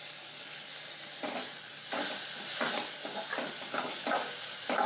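Onion and spice masala sizzling in a metal kadai while a perforated steel spatula stirs it and scrapes the pan. Steady frying hiss, with a run of scraping strokes from about one and a half seconds in and a sharp tap of the spatula near the end.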